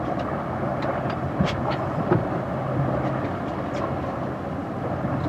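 Boat engine running at a steady low hum, over an even rush of wind and water, with a few light knocks about one and a half seconds in.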